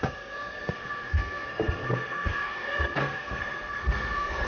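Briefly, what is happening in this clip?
A faint, steady whine held on several pitches at once, which the listener guesses is the washing machine running with its water; a few soft knocks sound over it.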